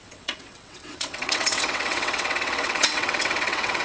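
A few faint clicks, then from about a second in a rapid, even mechanical clatter.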